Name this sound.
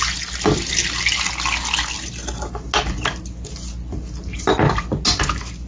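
pouring liquid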